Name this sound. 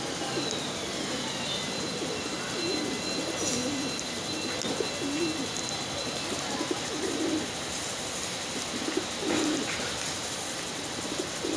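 pigeon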